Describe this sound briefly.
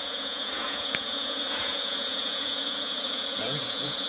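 Steady, high-pitched insect drone.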